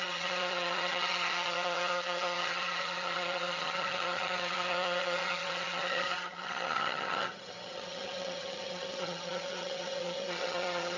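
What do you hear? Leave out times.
3018 Pro Max desktop CNC router milling a relief into beech wood: the spindle motor runs with a steady hum while the bit cuts the wood.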